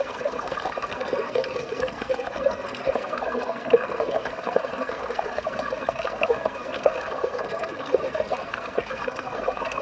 Lithuania, Utena, stream under ice
small river stram running under ice
26 February, 16:20